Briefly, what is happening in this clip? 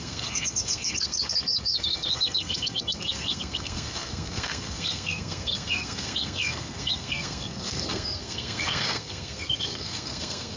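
A small songbird singing: a fast trill that falls steadily in pitch, scattered short chirps.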